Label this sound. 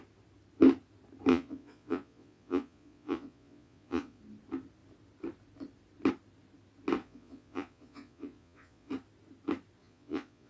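chalk chewing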